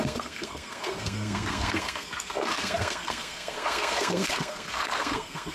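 Water splashing and sloshing in irregular strokes, as from wading or working in shallow water, with a short low hum about one and a half seconds in.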